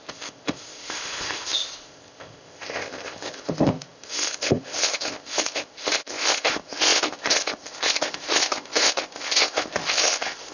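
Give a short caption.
Hands pressing, stretching and folding slime.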